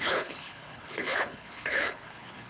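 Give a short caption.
Kitchen knife slicing and dicing ripe tomatoes on a wooden cutting board.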